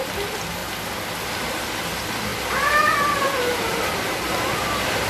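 Battered shrimp sizzling in hot oil in a wok, a steady hiss. About halfway through a cat meows once, a single call that rises and then falls away.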